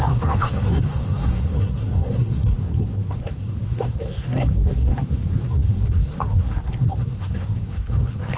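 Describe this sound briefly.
Low rumble of a car driving over a rough, muddy dirt road, heard from inside the cabin, with scattered knocks and rattles from the bumps.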